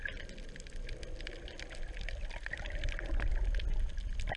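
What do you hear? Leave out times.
Water heard through a GoPro's underwater housing while snorkeling over a shallow reef: a muffled, steady wash with scattered clicks.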